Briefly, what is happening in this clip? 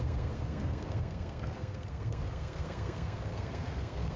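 Wind buffeting the microphone over the steady noise of a boat's engine and the sea, with no clear tone or strike standing out.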